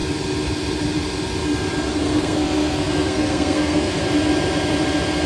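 Autoterm Air 4D diesel heater running with a steady whir and hum from its blower fan as it ramps up its output after ignition.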